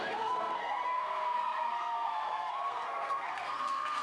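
Audience cheering and whooping in a club.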